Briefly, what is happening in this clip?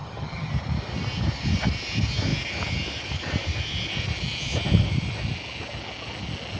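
Walking noise on a wet dirt path: irregular low rumbling and scuffing from footsteps and a handheld microphone on the move, with scattered small clicks.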